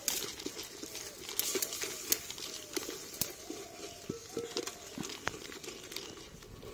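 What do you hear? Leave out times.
Wooden stick stirring a boiling chicken curry in a clay pot. Many short clicks and knocks of the stick against the pot ride over the steady bubbling of the liquid.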